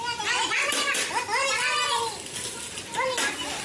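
High-pitched children's voices calling and chattering, with two sharp knocks about a second in and another near the end.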